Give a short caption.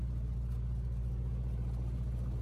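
Cessna's piston engine and propeller running steadily, heard inside the cabin.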